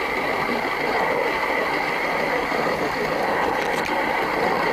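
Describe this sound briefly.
OO gauge model train running on its track, a steady whir from its small electric motor and wheels, with a few sharp clicks.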